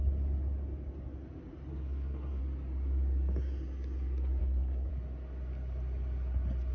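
A steady low rumble with slow swells in loudness, and scattered light knocks and rustles as the phone's microphone is jostled close against the combine while he works.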